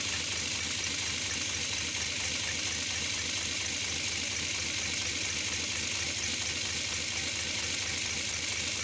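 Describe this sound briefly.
Hino H07C inline-six diesel engine running out of its truck, idling steadily with a fast knocking beat and its fan turning.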